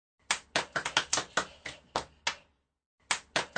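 A quick, uneven rhythm of about ten sharp percussive hits, played twice with a short pause between.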